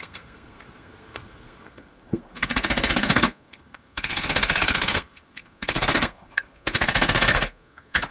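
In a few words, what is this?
wind-up mechanism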